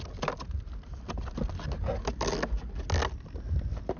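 Close-up handling noise from an RC boat's battery bay: a run of sharp clicks and plastic rattles with a few short rasping bursts, as the battery is strapped down inside the AquaCraft Revolt 30's hull and the hatch is fitted.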